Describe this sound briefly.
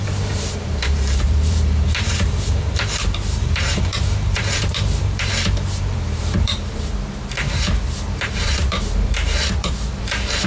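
Kitchen knife finely slicing garlic on a plastic chopping board.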